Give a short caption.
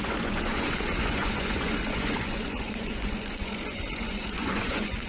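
Specialized Turbo Levo electric mountain bike riding fast down a rough dirt and gravel track: tyre noise with the bike's parts rattling and clicking over the bumps. Wind rumbles on the camera's microphone underneath.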